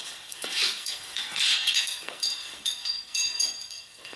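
Footsteps on a hard floor and handling noises: a series of light knocks and clicks, with a faint high metallic ringing in the middle.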